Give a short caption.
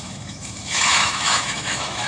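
Hands crushing dry packed sand chunks into loose sand: gritty crunching and crumbling, with the grains pouring and hissing out of the hands.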